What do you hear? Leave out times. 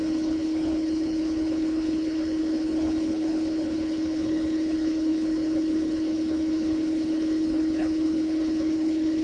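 Bee vacuum running with a steady, unbroken hum while its corrugated hose sucks bees off exposed honeycomb.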